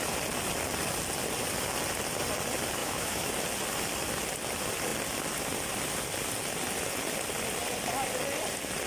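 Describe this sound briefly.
Heavy rain pouring steadily, an even, unbroken hiss of downpour on the road, leaves and roofs.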